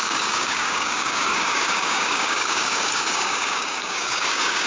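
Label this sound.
waves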